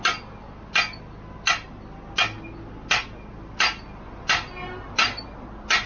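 Hammer blows on steel, nine sharp metallic strikes at an even pace of about one every 0.7 seconds, each with a short ring, as a large flanged steel pipe is worked.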